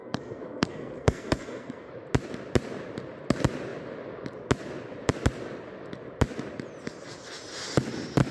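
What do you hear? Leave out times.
A 100-shot firework cake firing a continuous barrage.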